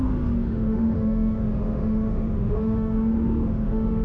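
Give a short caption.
Lamborghini Huracán STO's naturally aspirated V10 engine running loud, its pitch climbing and dropping repeatedly through the revs and gears.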